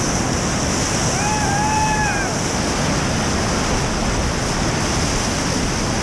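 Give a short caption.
Whitewater rushing around a kayak as it runs a big high-water rapid, with wind buffeting the bow-mounted microphone.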